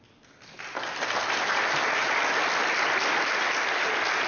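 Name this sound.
audience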